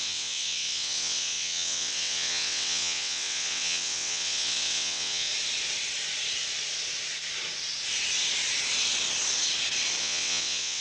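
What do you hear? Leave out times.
Steam hissing from a South African Railways steam locomotive's open cylinder drain cocks.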